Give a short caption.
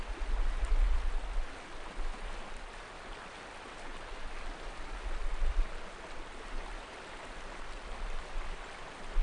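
Steady rush of flowing river water.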